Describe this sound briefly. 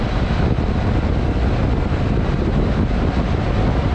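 Steady wind rush over the microphone mixed with the BMW F700GS's parallel-twin engine running evenly while the motorcycle cruises at highway speed.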